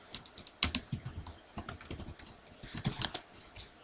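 Typing on a computer keyboard: short quick runs of keystrokes with brief pauses between them.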